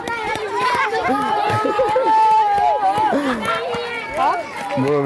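Many children's voices chattering and calling out over each other as a crowd of schoolchildren walks past, with one long high-pitched call in the middle.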